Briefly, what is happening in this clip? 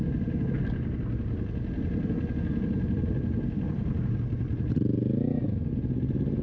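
Small supersport racing motorcycles idling on a starting grid, the nearest engine being the onboard Kawasaki Ninja 400's parallel twin.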